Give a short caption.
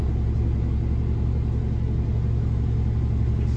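Orion city bus's engine idling steadily, heard from inside the passenger cabin while the bus stands.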